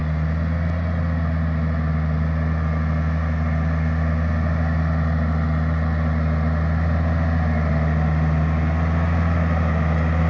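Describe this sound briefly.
Yanmar EF494T tractor's diesel engine running steadily under load as it pulls a rotary tiller through a flooded rice paddy.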